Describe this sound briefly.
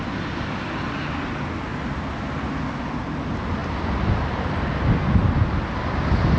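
Outdoor street ambience: a steady hum of distant traffic.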